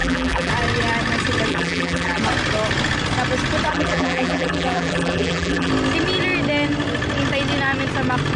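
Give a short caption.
Motorcycle engine of a tricycle (motorcycle with sidecar) running while riding, noisy.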